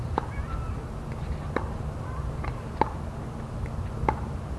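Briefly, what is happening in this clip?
Pickleball rally.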